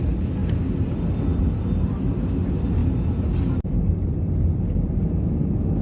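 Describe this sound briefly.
Jet airliner cabin noise during takeoff: a loud, steady low rumble of the engines and the aircraft rolling, heard from a seat over the wing.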